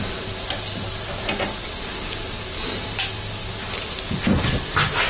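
Scattered light knocks and clicks of things being picked up and handled on a workbench, over a steady low electrical hum.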